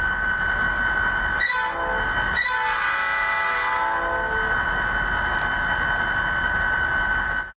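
The sound decoder of an HO scale SD40-2 model locomotive blowing its Nathan P5 air horn, a steady multi-note chord, over the diesel engine's idle. The horn breaks off and sounds again about one and a half and two and a half seconds in. Everything cuts off abruptly near the end.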